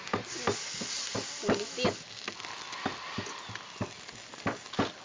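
Whole quails grilling on a wire rack over charcoal, sizzling with sharp, irregular pops and crackles. A louder hiss swells from about half a second to one and a half seconds in.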